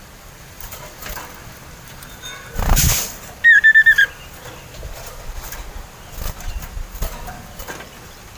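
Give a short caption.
Male common iora (cipoh) calling.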